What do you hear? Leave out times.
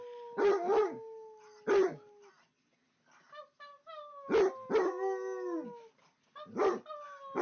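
Basset hound baying: long howls that slowly slide down in pitch, broken up by short sharp barks, in about six bouts with short pauses between them.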